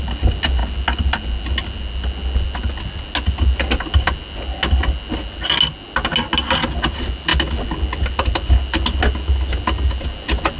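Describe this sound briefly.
Steel hand tools, a screwdriver and a thin pick, clicking, tapping and scraping against the metal housing of a washing-machine motor during reassembly. The taps and clinks are irregular, with a few louder knocks.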